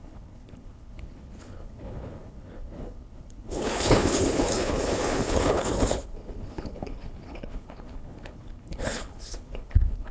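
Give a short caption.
A person slurping instant ramyeon noodles in loud, noisy pulls.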